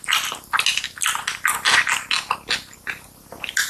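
Close-miked chewing of a mouthful of mixed rice, fried egg and vegetables: irregular mouth clicks and smacks, pausing for about a second near the end.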